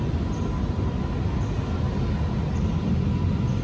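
A steady low rumbling background noise, with a faint high tick about once a second.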